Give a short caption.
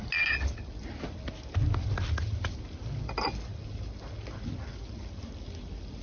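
Kitchenware clinking.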